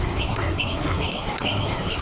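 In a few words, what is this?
footsteps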